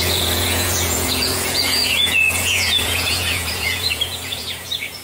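Small birds chirping and twittering in short, high calls over a low steady hum, the whole fading out toward the end.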